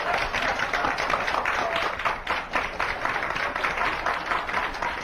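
Live audience clapping and applauding after a joke's punchline, with some laughter mixed in.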